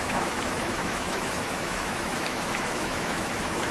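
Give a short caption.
Steady rain falling, an even hiss with individual drops ticking now and then.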